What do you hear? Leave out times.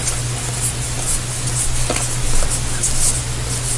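A stack of cardboard baseball cards being thumbed through by hand, cards sliding and flicking against each other in short, irregular swishes.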